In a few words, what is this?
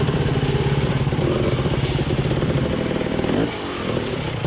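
motorcycle engine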